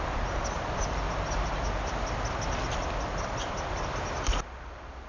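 Outdoor forest ambience: a steady hiss with faint, short, irregular high chirps. A sharp click comes about four seconds in, after which the background is much quieter.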